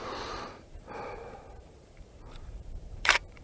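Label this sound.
camera shutter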